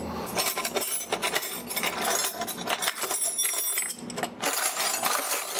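Metal wrenches clinking and clattering against each other, many small clinks in a row, as they are rummaged through in search of the right size, with a brief lull about four seconds in.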